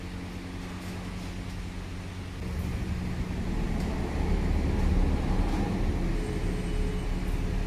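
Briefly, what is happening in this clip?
Steady low motor hum.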